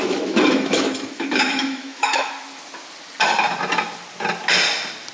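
Dishes and cutlery clattering and clinking as a dishwasher's lower rack is unloaded, in several bursts with a sharp knock about two seconds in. Under it runs a steady sizzle of onions, peppers and ground beef frying in pans on the stove.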